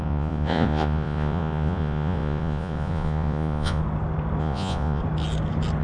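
Steady low engine hum holding one pitch, with several short, sharp clicks and taps over it.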